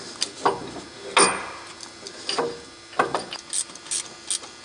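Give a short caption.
Hand tools working metal bolts: a scrape and a few irregular metal clanks and knocks.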